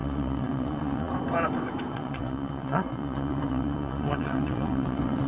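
Car engine and road noise heard from inside the cabin while driving, a steady low drone throughout, with a few faint snatches of talk.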